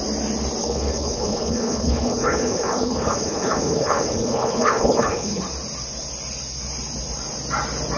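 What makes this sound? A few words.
frogs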